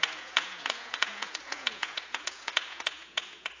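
Hand claps from a few members of a church congregation, sharp and separate at about five or six a second, uneven rather than in a steady beat, with faint voices murmuring underneath.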